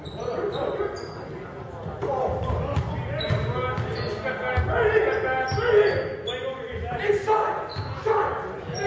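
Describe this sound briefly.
Basketball game play in a large, echoing gym: the ball dribbling on the hardwood and sneakers squeaking, with players and spectators shouting and talking throughout.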